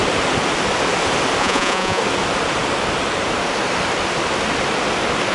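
Steady rush of surf washing up and back over a sandy beach.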